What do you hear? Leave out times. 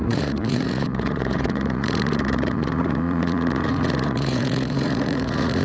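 Sea-Doo Spark personal watercraft's three-cylinder four-stroke engine running under way, its pitch stepping up and down several times as the throttle is worked, over a steady rush of water spray and wind.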